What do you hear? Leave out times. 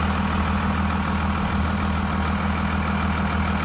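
Diesel engine of a 2001 Freightliner school bus chassis idling steadily.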